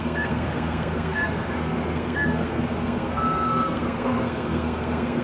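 Workout interval timer counting down: four short beeps, one a second, then a single longer, lower beep about three and a half seconds in that marks the start of the work interval. A steady low hum runs underneath.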